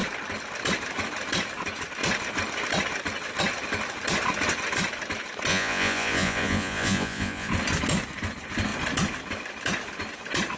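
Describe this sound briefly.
Antique stationary gas engines, a 3 hp Fairbanks-Morse Z and a 2 hp Novo, running together and firing in sharp exhaust pops.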